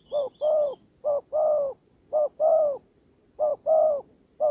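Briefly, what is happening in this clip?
Spotted dove cooing.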